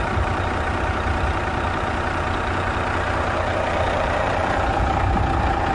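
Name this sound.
truck engine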